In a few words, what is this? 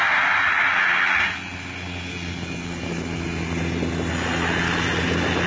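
airplane engine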